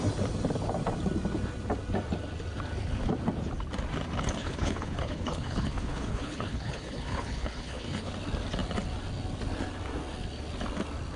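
Mountain bike riding fast down a dry, dusty dirt flow trail: tyres rolling on the hardpack, a steady low rumble of wind on the action camera's microphone, and frequent clicks and rattles from the bike over bumps, with a sharper knock about three seconds in.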